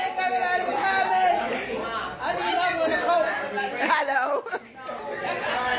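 Several adults talking at once: loud, overlapping group chatter with no single clear voice, briefly quieter about four and a half seconds in.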